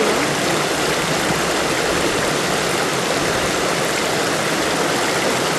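Steady rush of flowing water from a small stream, an even hiss with no breaks.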